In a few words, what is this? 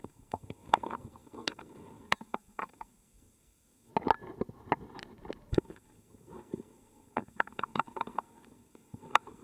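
motorcycle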